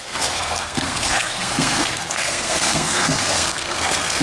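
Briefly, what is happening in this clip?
Pool water splashing and sloshing as swimmers kick and swim through it, in irregular splashes.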